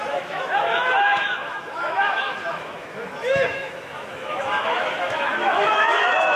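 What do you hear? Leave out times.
Indistinct men's voices calling and shouting on a football pitch during play.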